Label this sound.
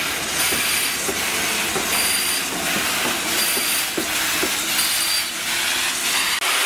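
steam locomotive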